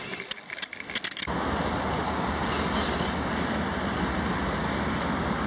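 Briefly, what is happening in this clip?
RC desert buggy running over gravelly dirt, its body and chassis rattling with sharp scrapes and clicks.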